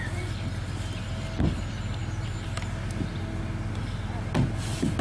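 A few short, sharp knocks over a steady low rumble: one about one and a half seconds in, then a quick cluster near the end.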